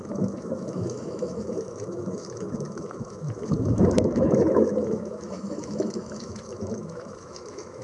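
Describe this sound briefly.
Underwater breathing of a scuba diver on a regulator.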